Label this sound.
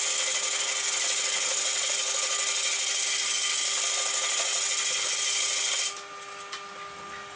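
sandpaper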